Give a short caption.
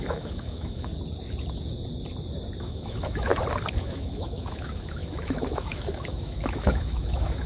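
Stand-up paddle strokes in calm water.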